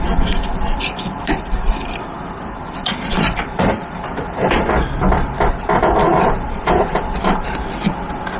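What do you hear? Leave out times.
Small hand carving tools cutting cottonwood bark.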